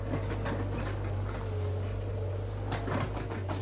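Komatsu PC75 mini excavator's diesel engine running steadily, with scattered sharp cracks of brush and branches breaking as it clears the land, several of them close together about three seconds in.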